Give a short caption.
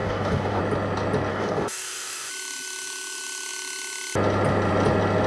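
Metal lathe running with its spindle in reverse at about 140 RPM, a steady hum and mechanical noise, while a hardened tool-steel negative profile in the tool post slowly form-cuts a timing-belt-pulley profile cutter.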